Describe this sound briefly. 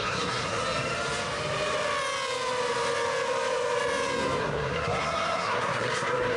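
Formula 1 cars' 2.4-litre V8 engines running at high revs on track, several at once, their pitch rising and falling as they accelerate, shift and brake through the corners.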